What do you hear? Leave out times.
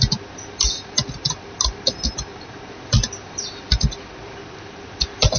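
Typing on a computer keyboard: irregular key clicks.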